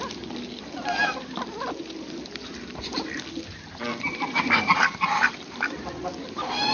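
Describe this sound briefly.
A flock of domestic geese honking.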